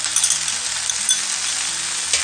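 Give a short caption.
Diced bell peppers and onions sizzling in oil in a frying pan as a spatula stirs and scrapes them, with tomato sauce just stirred in. The sizzle is a steady hiss, with scattered clicks and knocks from the spatula against the pan.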